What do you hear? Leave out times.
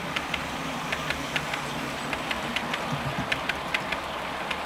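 OO gauge model train, a Merchant Navy Clan Line model hauling Pullman coaches, running past on the layout track with a steady running rumble.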